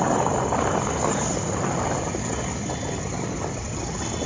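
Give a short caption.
Steady street traffic noise.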